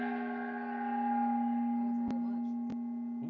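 A gong, struck just before, rings on with a strong low hum and bright higher overtones. It swells slightly about a second in and then slowly fades. The hit marks a new bid in the auction, and two faint clicks come near the end.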